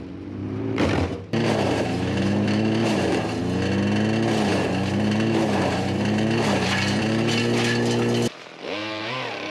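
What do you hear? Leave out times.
Wood chipper engine running at steady speed.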